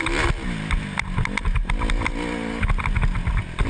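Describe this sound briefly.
Dirt bike engine revving up and down over and over.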